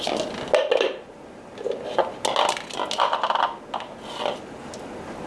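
Plastic bowl clattering and scraping on a tile floor as a parrot knocks it about, in two bursts of sharp knocks: one about the first second and another from about two and a half to nearly four seconds in.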